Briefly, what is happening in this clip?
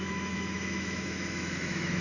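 Adelaide Metro 3000-class diesel railcar running past along the platform: a low engine drone with wheel and rail hiss.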